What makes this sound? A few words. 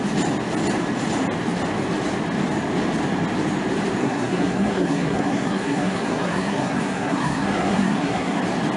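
freight train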